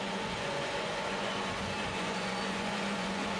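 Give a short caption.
A passenger train standing at the platform, its onboard equipment humming steadily with a constant low tone and a fainter higher one.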